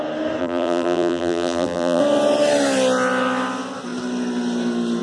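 Honda CBR650F's inline-four engine through a Black Widow oval stainless aftermarket exhaust, baffle (dB killer) fitted, riding past. The engine note rises and grows louder as the bike approaches, drops in pitch as it goes by about three seconds in, then fades as it rides away.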